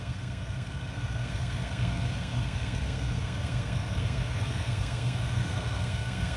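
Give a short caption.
Sliced onions and bell peppers frying in a non-stick pan with a steady sizzle, stirred with a wooden spoon.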